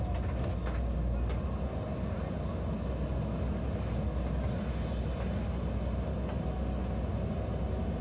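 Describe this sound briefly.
JCB backhoe loader's diesel engine running steadily under load while the backhoe arm digs.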